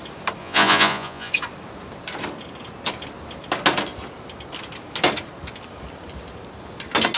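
Aluminium-framed solar module knocking and scraping against the ground-mount racking rails and clamps as it is pushed and settled into place: a series of irregular sharp clunks, the loudest near the end.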